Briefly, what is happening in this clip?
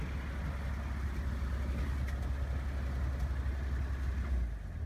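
1956 Willys jeep's engine idling steadily with a deep rumble.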